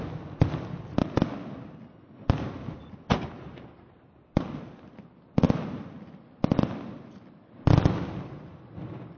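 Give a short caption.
Aerial firework shells bursting one after another in a steady barrage.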